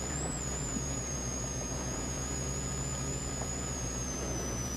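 Rally car's engine running hard, heard from inside the cabin, with dense engine and road noise and a high whine that rises briefly about half a second in, then slowly drifts lower.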